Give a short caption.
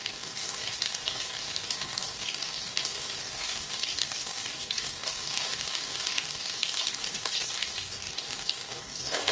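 Poha-coated rohu fish frying in hot oil in a kadai: a steady, crackling sizzle.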